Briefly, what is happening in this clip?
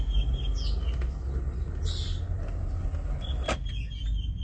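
Hornby OO gauge Class 59 model locomotive running along its track with a steady low motor-and-wheel hum.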